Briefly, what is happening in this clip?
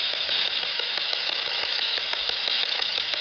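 Spirit box, a radio scanner sweeping through stations, giving out a steady loud hiss of radio static with faint ticks as it jumps between channels.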